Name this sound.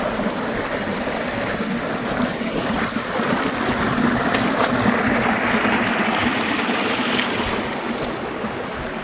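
creek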